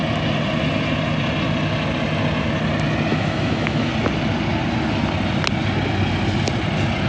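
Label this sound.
truck engine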